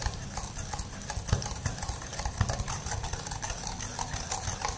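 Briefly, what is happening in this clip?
Small wire whisk beaten fast in a glass mixing bowl, its wires clicking and scraping against the glass as curd and sugar are creamed together.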